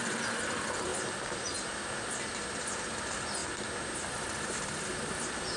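Felt-tip Sharpie marker tip rubbing on a spinning aluminium pop can as a line is drawn around it, giving faint high squeaks about one or two a second over a steady hiss.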